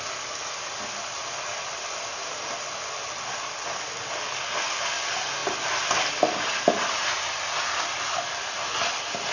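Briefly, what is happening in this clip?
Chicken pieces frying with a steady sizzle in a nonstick wok, stirred with a spatula that scrapes and knocks against the pan.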